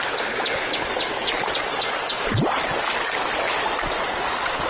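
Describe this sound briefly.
Shallow rocky river flowing steadily.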